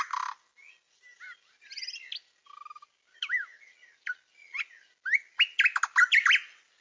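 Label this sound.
bird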